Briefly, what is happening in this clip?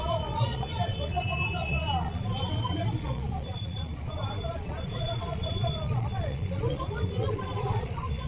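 Street traffic with several people's raised, overlapping voices arguing after a road collision, over a steady low engine rumble of stopped vehicles.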